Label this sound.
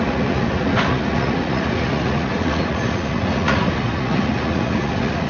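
freight train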